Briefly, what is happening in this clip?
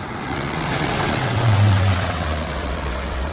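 Land Rover Defender's 2.0-litre diesel engine revving up and easing off as the SUV drives through deep muddy ruts, with tyres sloshing through mud and water.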